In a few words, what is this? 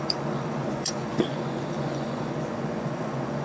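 keyboard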